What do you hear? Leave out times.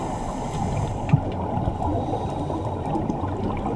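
A scuba diver breathing underwater through a regulator.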